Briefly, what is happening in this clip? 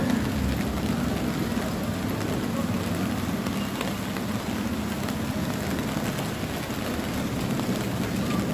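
Steady rain falling.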